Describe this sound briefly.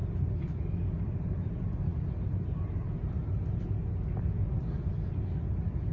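Steady low rumble of open-air stadium ambience, with a few faint scattered clicks.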